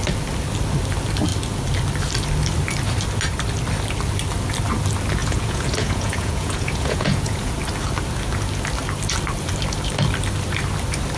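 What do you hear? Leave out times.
Cats eating dry kibble: faint, irregular crunches and clicks of chewing and of kibble against the bowls, over a faint low hum.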